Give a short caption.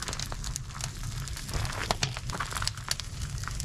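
Irregular crackling and popping from cooking, many sharp pops scattered throughout, over a steady low rumble.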